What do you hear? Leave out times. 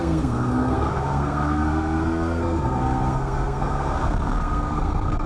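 Yamaha R15M's 155 cc single-cylinder engine accelerating through the gears.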